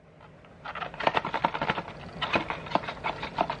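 Cardboard advent calendar box being handled and shaken, with a plastic-wrapped item inside giving a rapid, irregular run of crinkles and small knocks that starts about a second in.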